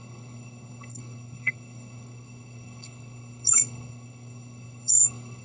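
Marker squeaking on the glass of a lightboard as parentheses are drawn: a few short, high squeaks, the loudest two near the middle and near the end.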